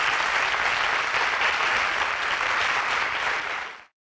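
Audience applause, a steady wash of many hands clapping, that cuts off abruptly about four seconds in.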